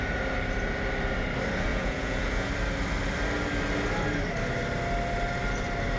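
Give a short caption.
Caterpillar 769C haul truck's V8 diesel engine running as the truck drives, heard loud inside its cab. The engine's pitch steps up and down a few times.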